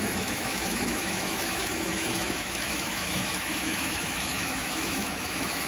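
HO scale model freight train of boxcars rolling steadily along the track, its wheels running on the rails with a continuous, even rolling sound.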